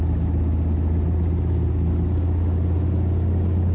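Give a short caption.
Leopard 1A5 main battle tank under way, its 10-cylinder MTU multi-fuel diesel running steadily with a loud low drone.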